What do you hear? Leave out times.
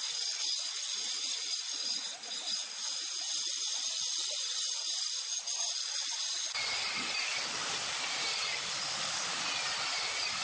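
Handheld angle grinder running with its disc against the rounded edge of a granite step, grinding the stone with a steady high whine and gritty hiss. The sound shifts several times as the tool is lifted, pressed and moved along the curve.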